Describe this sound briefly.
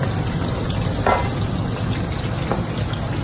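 Snapper deep-frying in vegetable oil in a large Dutch pot, a steady sizzle.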